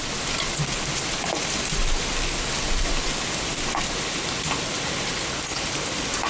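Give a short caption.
Steady rain pattering, with scattered sharp ticks and a few low thuds.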